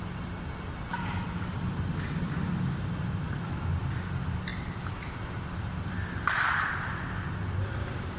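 Badminton rally: racket strings striking a shuttlecock in a series of sharp pops, the loudest a hard hit about six and a half seconds in. A steady low hum runs underneath.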